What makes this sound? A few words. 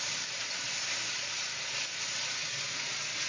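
frying food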